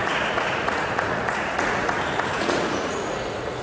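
Spectators applauding and cheering after a table tennis point is won, slowly dying down, with scattered sharp clicks through it.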